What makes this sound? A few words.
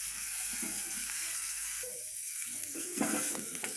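frying onions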